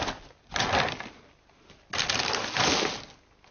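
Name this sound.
cereal pouring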